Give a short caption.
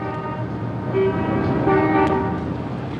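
Car horns honking over steady street traffic noise.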